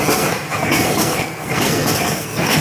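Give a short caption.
Corrugated cardboard partition assembler running: a steady motor hum under a continuous rhythmic mechanical clatter as the machine feeds and slots partition strips.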